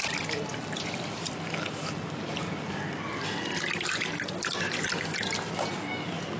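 Water splashing and dripping in a stainless steel bowl as hands wash and lift out whole squid, in two bouts: one at the start and another about three and a half seconds in.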